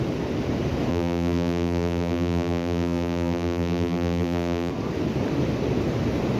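Fast-flowing Myagdi River rushing as a steady, even wash of water noise.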